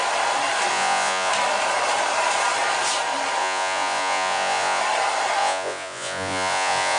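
Handheld hair dryer running with a steady rushing blow. It dips briefly about five and a half seconds in, then comes back at full strength.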